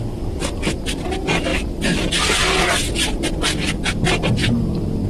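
Grated coconut being squeezed by hand in a perforated steel colander to press out coconut milk: a string of short wet crackles and squelches, with a longer wet rush a little over two seconds in.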